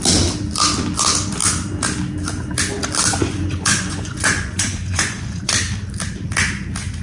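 Close-up chewing of crisp fried pani puri shells: irregular sharp crunches, about two a second.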